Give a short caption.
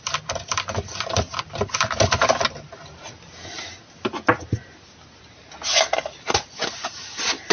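Hard plastic clear-stamping tools, stamp and acrylic block, handled on a craft table.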